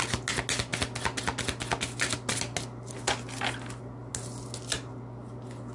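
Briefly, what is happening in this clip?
A deck of oracle cards being shuffled by hand: three long runs of rapid card clicking with short pauses between, over a steady low hum.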